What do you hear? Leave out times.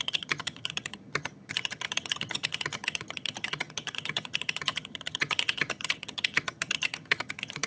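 Typing on a custom 65% mechanical keyboard, a Typ65+ prototype with an FR4 plate, OP Black switches with MP68 springs and GMK keycaps.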